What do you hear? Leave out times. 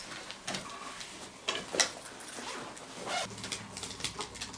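Fabric backpack being handled and opened, with irregular rustling and small clicks as its contents are rummaged through.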